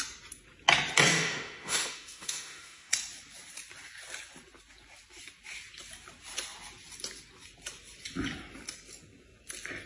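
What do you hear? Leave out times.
Eating close to the microphone: irregular wet chewing, lip-smacking and sucking on food, with small clicks.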